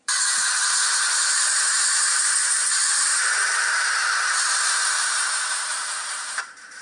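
Loud, steady rushing noise with no tones, played back through computer speakers from the video on screen; it cuts in suddenly, drops sharply about six and a half seconds in, then returns with a fast flutter.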